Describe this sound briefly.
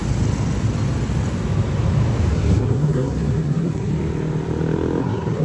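Street traffic running steadily.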